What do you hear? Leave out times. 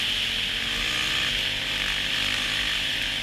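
ATV engine running under load, its revs rising and falling as the quad speeds up and eases off.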